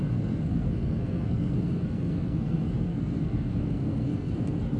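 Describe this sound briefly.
Steady in-flight cabin noise inside a Boeing 737-700: the low, unbroken rumble of its CFM56-7B turbofan engines and the airflow over the fuselage, with faint steady whines above it.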